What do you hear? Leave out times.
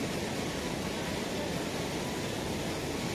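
A heavy curtain of water pouring down from a height into a concrete chamber: a loud, steady rushing noise.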